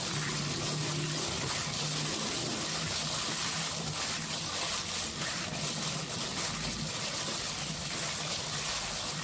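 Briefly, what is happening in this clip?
A hand in a disposable plastic glove mixes and squeezes raw minced pork and sliced pork skin in an aluminium pot: dense crinkling of the plastic glove and wet squelching of the meat.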